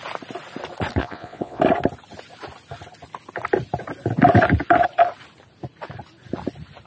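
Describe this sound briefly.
Leaves and fern fronds brushing and rustling.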